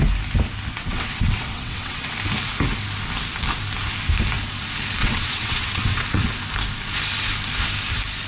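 Chickpeas, onions and sea samphire sizzling in a frying pan as a wooden spoon stirs them in with the spices. The spoon knocks against the pan at irregular moments over the steady sizzle.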